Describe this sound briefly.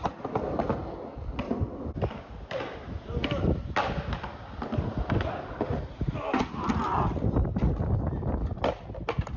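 Skateboard wheels rolling on concrete, with repeated sharp clacks of the board: tail pops, landings and board slaps.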